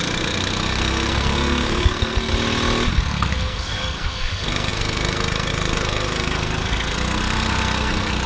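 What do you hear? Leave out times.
Go-kart motor heard from onboard as the kart laps.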